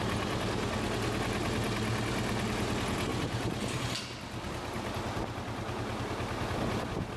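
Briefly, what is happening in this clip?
2007 Kawasaki Ninja 650R's parallel-twin engine running steadily at idle.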